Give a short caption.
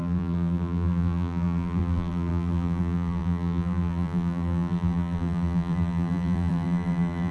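Southern Class 377 Electrostar electric train approaching along the platform.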